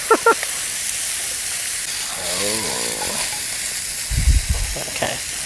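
Mixed vegetables (broccoli, cauliflower and carrots) frying in hot oil in a pan and being stirred with a spatula, with a steady sizzling hiss. A dull low thump comes about four and a half seconds in.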